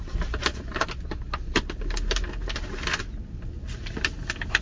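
Crinkly plastic snack bag crackling and rustling as it is pulled, twisted and bitten at in an effort to tear it open, with a louder crackle near the end.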